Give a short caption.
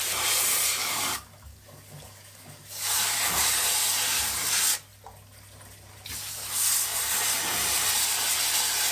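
Garden hose spray nozzle jetting water onto a plant's root ball to wash the old soil out of the roots. The spray comes in three long spells.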